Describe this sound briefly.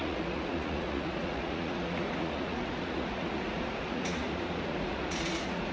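A steady machine hum with a few light clicks and knocks as an oil funnel and parts are handled.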